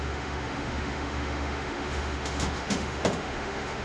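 Steady low hum of room noise, with a few small clicks and taps a couple of seconds in.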